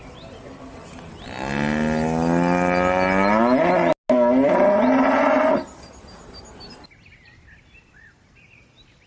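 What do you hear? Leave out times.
Highland cattle mooing: two loud, long moos.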